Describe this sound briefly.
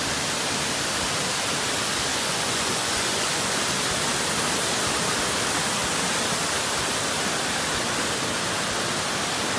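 Steady rush of Fukiware Falls, a wide curtain waterfall on the Katashina River, pouring over a rock ledge into its gorge.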